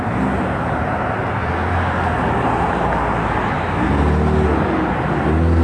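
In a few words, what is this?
road traffic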